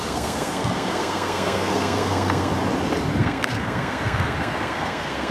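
Rumble of a passing vehicle with a low hum, swelling to its loudest midway and then easing off.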